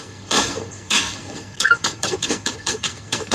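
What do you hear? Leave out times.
Metal spatula scraping and knocking against a wok while thick blended green chili paste is stirred.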